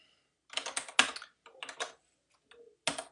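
Computer keyboard keys clicking in a few short, scattered groups of keystrokes.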